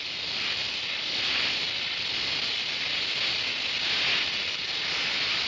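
Oxy-acetylene welding torch flame hissing steadily while a weld bead is run, swelling and easing slightly.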